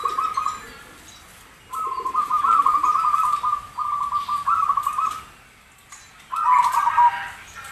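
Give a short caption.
Zebra dove (perkutut) cooing.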